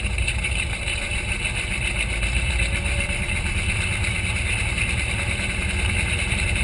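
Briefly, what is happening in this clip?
Whirlpool WTW4900BW top-load impeller washer in its high-speed spin and drain cycle, heard from inside the drum: a steady, loud mechanical rumble and whir of the spinning basket.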